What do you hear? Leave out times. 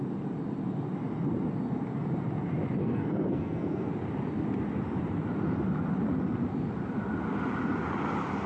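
Three Pratt & Whitney PW4000 turbofans of a McDonnell Douglas MD-11F freighter at takeoff power: a loud jet roar as the aircraft rolls, lifts off and climbs away.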